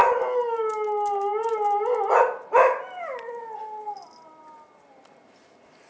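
Bull terrier whining: a couple of short yelps, then a long wavering whine, then a second whine that falls in pitch and fades out.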